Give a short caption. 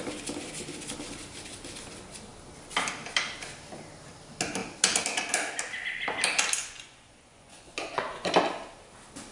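Metal hand tools and parts clinking and clattering at irregular intervals while a carburetor is unbolted from an ATV engine.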